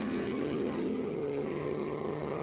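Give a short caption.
Nitrous small-block V8 of a Chevrolet Monte Carlo drag car.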